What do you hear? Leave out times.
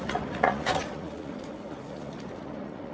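A metal spoon and wooden chopsticks tap and clink against a small steel frying pan as an omelette is lifted out, over a steady low hiss.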